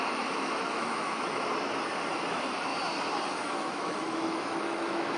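Jet airliner engines during a landing: a steady, even rushing noise with no sudden changes.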